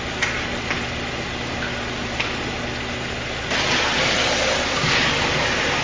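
Diced onion, carrot and celery sizzling in butter and olive oil in a large pot over medium heat, a steady hiss with a few light pops. It grows somewhat louder about three and a half seconds in, as the vegetables sweat toward translucent.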